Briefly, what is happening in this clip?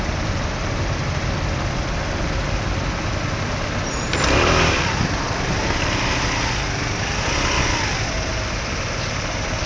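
City street traffic: a steady hum of cars and engines.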